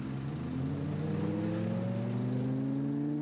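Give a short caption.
Nissan GT-R R35's twin-turbo V6 pulling away and accelerating, its note climbing and dropping back with each gear change.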